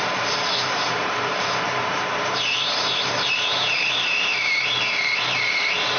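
Metal lathe running steadily with a brass workpiece spinning in the collet, a constant hum and hiss. From about halfway in, a high, wavering squeal rises and dips repeatedly.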